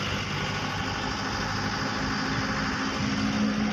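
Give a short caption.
Bus engine and road noise heard from inside a moving passenger bus: a dense steady rumble with a low engine drone through most of it, and a few sharp knocks.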